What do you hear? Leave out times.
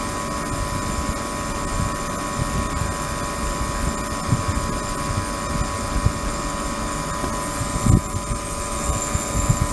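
Ultrasonic system running in a water-filled tank: a steady droning hum with several held tones, the audible side of the ultrasonic vibration and cavitation in the water.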